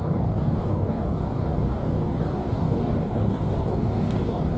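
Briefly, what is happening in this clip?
Steady low rumble, with a few faint crisp ticks of cats crunching dry food.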